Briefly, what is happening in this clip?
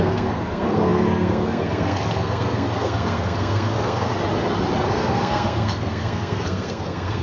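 A vehicle's engine and road noise while driving, a steady low hum.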